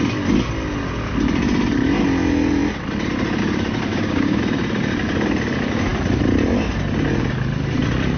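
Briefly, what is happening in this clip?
Yamaha YZ125X dirt bike's single-cylinder two-stroke engine revving up and down over and over as it is ridden.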